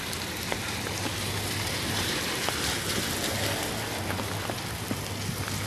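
Heavy rain pouring and splashing on a wet road, with scattered sharp ticks of drops, over the steady low rumble of cars driving through the water.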